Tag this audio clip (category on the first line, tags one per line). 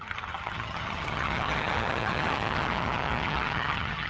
Sound effects > Vehicles
car
combustionengine
driving